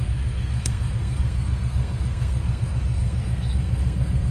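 Diesel locomotive Illinois & Midland 31, an EMD RS1325, running in the distance as it draws nearer: a steady deep rumble.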